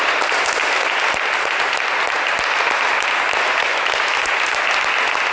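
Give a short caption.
A small audience of children and adults applauding steadily, many hands clapping at once.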